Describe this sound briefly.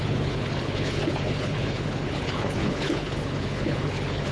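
Land Rover Defender's engine running with a steady low drone as it crawls along a muddy dirt trail, heard from inside the cabin. A few short knocks and clicks, from the vehicle riding over ruts, break through it.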